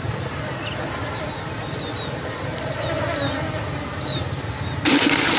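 Steady high-pitched buzzing of field insects, with a few faint short chirps over it. About four and a half seconds in, a sudden louder rustling and clicking cuts in.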